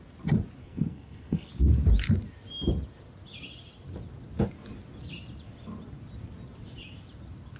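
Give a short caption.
Microfiber towel wiping and rubbing on a car windshield, with scattered thumps from hand and towel against the glass.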